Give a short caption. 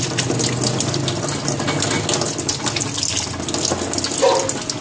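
Kitchen tap running into a stainless steel sink, the stream splashing over hands rinsing food under it.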